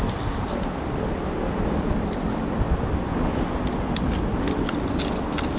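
Steady low outdoor rumble, with a few faint short clicks as pliers work treble hooks out of a hooked fish's mouth.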